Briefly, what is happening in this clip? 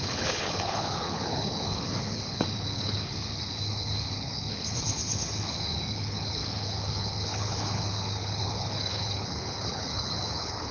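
Insect chorus in woodland: crickets trilling steadily and high-pitched.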